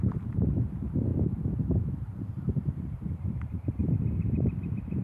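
Wind buffeting the phone's microphone: an uneven low rumble that comes in gusts.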